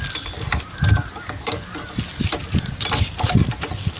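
Spanner and metal parts clinking on a diesel pumpset engine as its head plate is unbolted: scattered sharp metal clicks with duller knocks in between.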